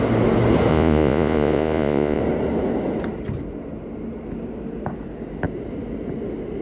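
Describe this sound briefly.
An R160 New York City subway car running, heard from on board: a steady rumble of wheels on track with a low motor hum.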